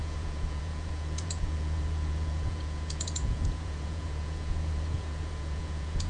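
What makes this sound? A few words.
computer mouse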